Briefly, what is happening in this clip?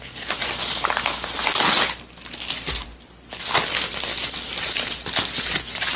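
Plastic and paper packaging crinkling and tearing as a package is unwrapped by hand, in irregular stretches broken by a few short pauses.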